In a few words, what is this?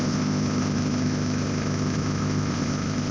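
boat engine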